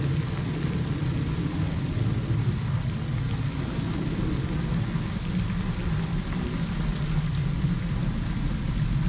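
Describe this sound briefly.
Steady splashing hiss of a pond's fountain jet falling back onto the water, with wind rumbling on the microphone.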